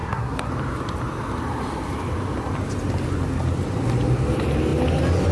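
Road traffic rumble with a vehicle engine running, growing louder over the last two seconds, and a few faint clicks.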